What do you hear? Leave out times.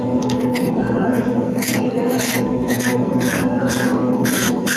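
A raw carrot being peeled by hand with a small blade: many quick, irregular scraping strokes as strips of skin come off. A steady low hum runs underneath.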